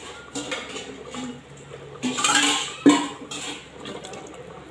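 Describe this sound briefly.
Metal clanks and clinks of utensils and lid against an aluminium pressure cooker: several separate sharp knocks with a short ring, spread out, over a faint steady background.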